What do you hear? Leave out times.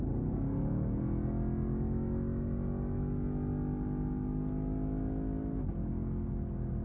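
Chevrolet Camaro SS's 6.2-litre V8 under hard acceleration, heard from inside the cabin.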